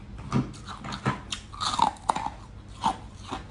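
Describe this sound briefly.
Close-miked biting and chewing of soft, green layered flower-shaped cakes: a dense, uneven run of small clicks and crunches.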